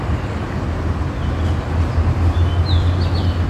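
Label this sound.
diesel locomotive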